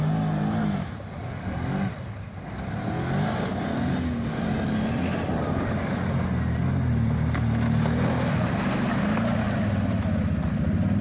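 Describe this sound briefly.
Kawasaki ATV engine revving up and down again and again as the quad churns through slush and broken ice, its wheels spinning and throwing water and mud as it bogs down.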